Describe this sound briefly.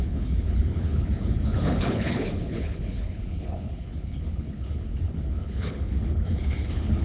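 Freight train cars rolling past: a steady low rumble of steel wheels on rail with wheel clatter.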